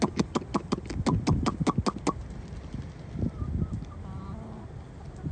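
A person calling chickens with a fast run of sharp clicking sounds, about six a second, that stops after a couple of seconds and starts again briefly near the end. Soft hen calls come in between.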